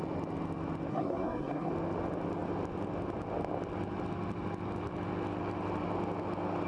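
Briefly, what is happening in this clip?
Powered parachute's engine and propeller running steadily in flight, an even drone.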